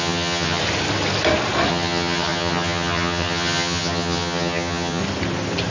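Puris deep-frying in hot oil in an aluminium kadhai: a steady sizzle. A single sharp click about a second in is the loudest moment.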